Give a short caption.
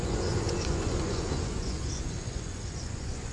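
Insects, likely crickets, chirring steadily as a high, continuous buzz, over a low rumble.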